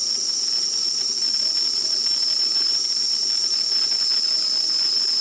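Stainless-steel stovetop whistling kettle whistling at the boil: one loud, steady, high whistle over the hiss of steam, sinking very slightly in pitch. The glass electric kettle beside it is boiling at the same time.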